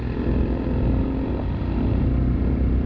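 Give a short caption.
Motorcycle engine heard from the rider's own bike while riding.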